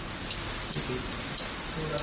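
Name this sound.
clicks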